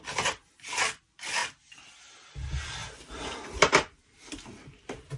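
Putty knife scraping and smearing clay over a stove's surface: three quick scraping strokes near the start, then low handling rumble with a sharp tap about four seconds in.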